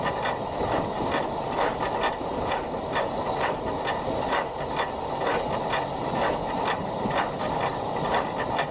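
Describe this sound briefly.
SECR H class 0-4-4 tank steam locomotive No. 263 working, heard close up on the engine: a steady hiss of steam over the running noise of the locomotive.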